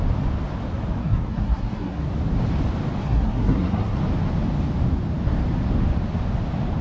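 Tropical-storm wind buffeting the microphone in a low, gusting rumble, over the steady wash of heavy surf breaking on the beach.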